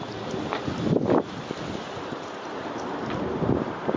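Wind buffeting the microphone, an uneven rushing noise with stronger gusts about a second in and again near the end.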